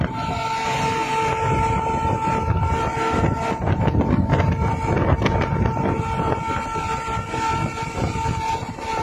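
Truck air horn blaring in one long steady blast of about nine seconds, over the low rumble of truck engines running.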